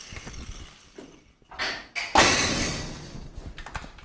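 Sheet-metal rocker panel being forced up by hand into line with the door after a relief cut along its seam: thumps and flexing steel, the loudest a sudden thud about two seconds in that rings on for about a second.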